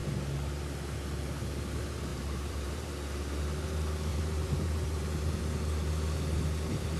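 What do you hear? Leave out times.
Outboard motor of a small boat running steadily, a low even drone over a constant hiss.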